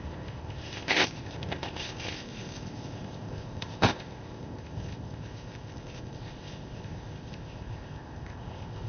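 Sweetcorn cobs being picked off the stalks: a short rustling crackle of leaves and husks about half a second in, then a single sharp snap about three and a half seconds in, over a low steady hum.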